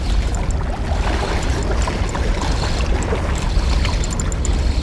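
Small waves lapping and trickling among shoreline rocks, with scattered small splashes over a steady low rumble of wind on the microphone.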